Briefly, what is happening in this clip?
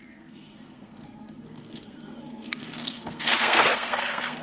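A cast net thrown over shallow floodwater.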